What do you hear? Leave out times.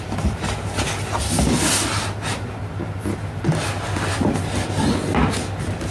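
Cardboard retail box being handled and turned over in the hands: the cardboard rubs and scrapes, with a few sharp taps and knocks.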